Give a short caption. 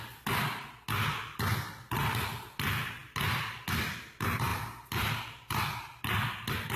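Basketballs dribbled on a hardwood gym floor in a two-ball dribbling drill.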